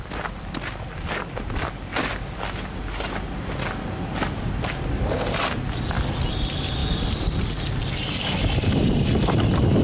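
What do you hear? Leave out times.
Footsteps crunching over gravel and dirt, with wind buffeting the microphone in a low rumble.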